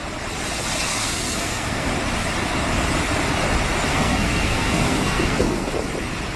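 Car driving, a steady rush of road and wind noise that swells louder from about half a second in and eases off near the end.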